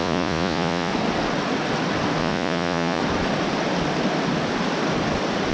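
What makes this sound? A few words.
creek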